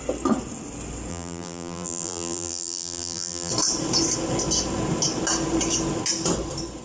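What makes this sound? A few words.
cooking pot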